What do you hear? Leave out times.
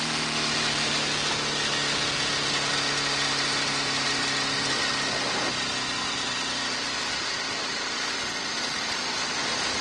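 Motorcycle engine running while riding.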